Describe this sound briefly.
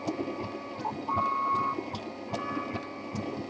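RepRap 3D printer's stepper motors running as it prints, giving short held whining tones and a quick patter of ticks as the print head moves.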